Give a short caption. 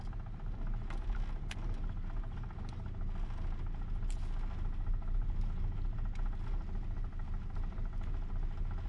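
Motorboat engine running steadily under way, a continuous low rumble.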